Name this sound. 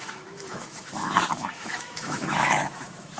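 dog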